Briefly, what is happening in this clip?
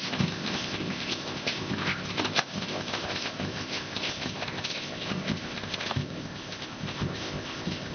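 Renfrew sideshaft stationary engine running: a steady mechanical clatter and low hum.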